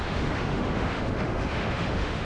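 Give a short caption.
Loud, steady wind noise blasting over the microphone of a two-wheeler rider at highway speed, a rough crackling rush with road and vehicle noise underneath. The vlogger puts the crackle down to air striking the mic through the open helmet visor at around 80–85 km/h.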